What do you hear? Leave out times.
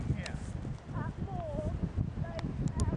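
A ridden horse's hoofbeats on a soft arena surface, a run of repeated dull thuds as it trots or canters around the school.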